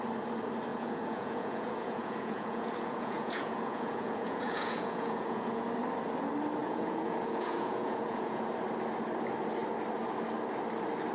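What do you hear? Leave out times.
Small Köf II (DB class 323) diesel shunting locomotive running steadily at idle, a constant hum, while it rides the turning turntable.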